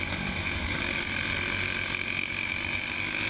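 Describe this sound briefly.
Stock four-stroke racing kart engine running hard at high revs, heard from onboard. Its pitch rises and falls gently as the kart goes around the track.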